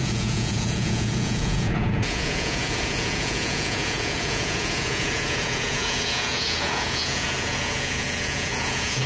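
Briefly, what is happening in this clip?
Compressed-air spray gun with a gravity cup, hissing steadily as it blasts a fine diesel mist over a backhoe loader's engine and tyre to wash off grime.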